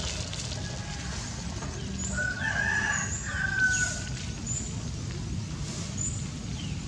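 A rooster crows once, a drawn-out call starting about one and a half seconds in, over a steady low rumble with short high chirps.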